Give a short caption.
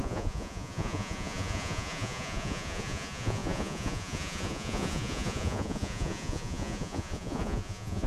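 Old farm tractor engine running steadily at road speed close by, mixed with wind rushing over the microphone of a moving bicycle.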